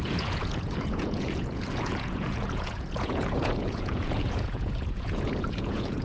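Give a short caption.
Kayak on the water: wind buffeting the microphone in a steady low rumble.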